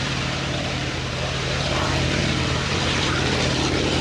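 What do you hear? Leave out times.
Hawker Fury's Bristol Centaurus 18-cylinder sleeve-valve radial engine and propeller at take-off power on the take-off run, a steady deep drone growing louder.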